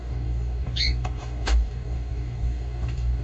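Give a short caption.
Light knife clicks and taps while soft cookie dough is cut into pieces on a counter beside a metal baking tin.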